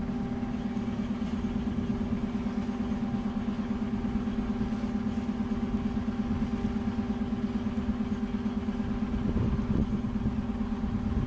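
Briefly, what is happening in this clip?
Passenger train coaches rolling slowly past, with a steady hum and a low, rapidly pulsing drone that starts abruptly.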